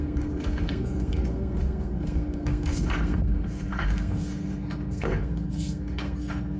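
Scattered light knocks and clicks as a child walks across a hard floor and opens a pantry door, the most marked ones about two and a half to three and a half seconds in, with a few more later; a faint steady hum runs underneath.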